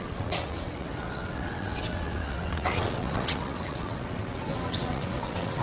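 House sparrows giving a few scattered short chirps over a steady low outdoor background rumble.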